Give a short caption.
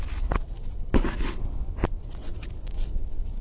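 Irregular crackling and rustling of dry leaves and twigs, with sharp snaps here and there, as someone moves through dry undergrowth.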